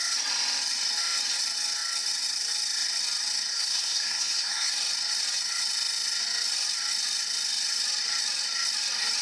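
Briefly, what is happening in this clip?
Diamond cutoff wheel on a Cuttermaster Journeyman tool grinder dry-grinding through a 3/8-inch carbide end mill turning in an air spindle: a steady, high-pitched grinding hiss.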